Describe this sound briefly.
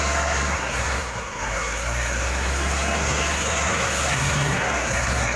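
Mahindra 415 DI tractor's four-cylinder diesel engine running steadily as the tractor drives over a thick layer of paddy straw to thresh the rice by treading.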